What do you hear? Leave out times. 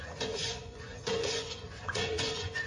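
A long-handled metal ladle stirring soy milk in a large stainless steel stockpot as it heats.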